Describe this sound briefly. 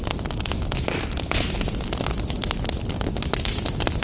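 Wood fire crackling: irregular sharp pops and snaps over a faint steady hiss.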